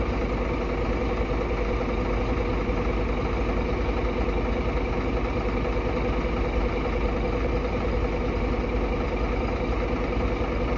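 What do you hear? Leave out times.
Steady mechanical hum of an engine running at idle.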